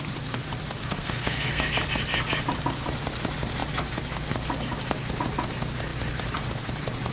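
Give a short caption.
Capped glass tube of powdered lead(II) nitrate and potassium iodide shaken hard by hand: the powder swishes and rattles against the glass in a fast, even rhythm. This is the dry mixing that sets off the solid-phase reaction forming yellow lead iodide.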